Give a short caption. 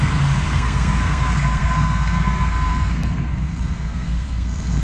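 Ventrac compact tractor's engine running steadily under load while its Tough Cut brush mower cuts overgrown grass.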